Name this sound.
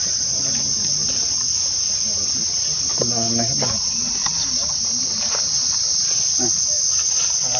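insects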